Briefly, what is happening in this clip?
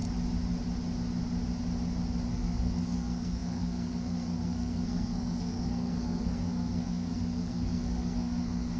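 Steady low machine hum with a soft hiss, holding unchanged throughout.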